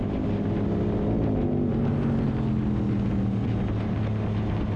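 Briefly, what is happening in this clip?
Vehicle engines running steadily.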